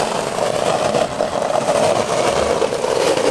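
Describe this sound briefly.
A BMW coupé creeping slowly across a gravel drive, its tyres crunching over the stones in a steady crackle.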